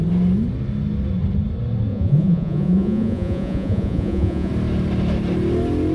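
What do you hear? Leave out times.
Car engine heard from inside the cabin, its pitch repeatedly rising and falling as it revs up and drops back over a steady low rumble.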